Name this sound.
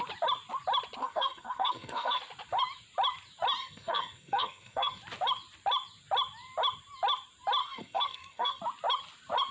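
waterhen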